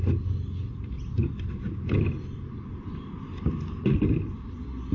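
A few sharp clicks and knocks of steel pliers bending a cut fish-hook shank into an L-shaped eyelet in a hole in a wooden board, then being laid down on the table, the loudest knock about four seconds in. A low vehicle rumble fades out in the first second.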